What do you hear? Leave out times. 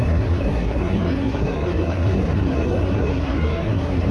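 A New York City subway R160B train running, with a steady low rumble of wheels on track heard from inside the car.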